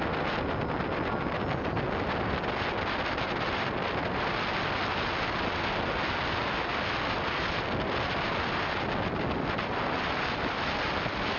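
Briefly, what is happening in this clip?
Steady loud wind rush over a GoPro camera mounted on a Hobbyking Bixler RC model plane in flight, the airflow buffeting the microphone.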